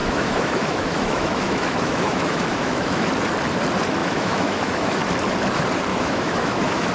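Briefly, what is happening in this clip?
River rapids rushing, a steady, even noise of fast water.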